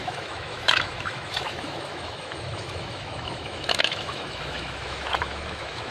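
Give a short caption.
Shallow river running over stones, a steady trickling wash, with scattered sharp clicks and knocks as river snails and stones are handled in the water.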